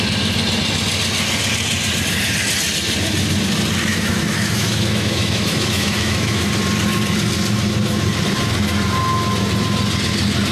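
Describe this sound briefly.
A BNSF intermodal freight train passes close by, led by three diesel locomotives whose engines run with a steady low drone.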